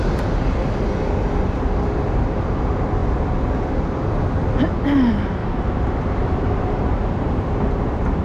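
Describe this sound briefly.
Steady city street traffic noise, a constant rumble of passing and idling vehicles.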